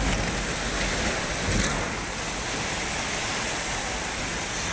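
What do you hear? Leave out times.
Steady road traffic noise.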